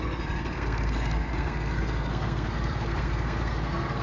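Diesel tractor engine idling with a steady low rumble, briefly a little louder about a second in.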